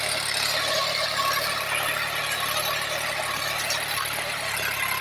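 Massey Ferguson 241 DynaTrack tractor's three-cylinder diesel engine running steadily under load as it pulls a bakhar (tined harrow) through the soil.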